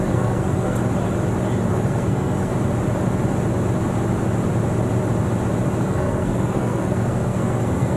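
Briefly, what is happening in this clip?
Single-engine light aircraft's piston engine and propeller running steadily in flight, heard inside the cockpit as a constant drone.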